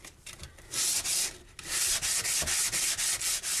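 Sandpaper rubbed back and forth by hand over hardened wood filler on a repaired wooden window frame. A short burst of strokes comes about a second in, then a quick run of strokes at about five a second.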